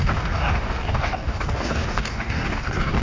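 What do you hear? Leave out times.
Mountain bike riding down a dirt trail: wind buffeting the microphone, tyres on loose dirt and the bike rattling over bumps, with many small knocks throughout.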